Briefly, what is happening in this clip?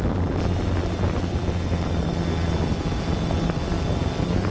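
DJI Phantom 2 quadcopter's motors and propellers whirring steadily, a low hum with a thin high whine above it, picked up by the GoPro on the drone itself, with wind buffeting the microphone.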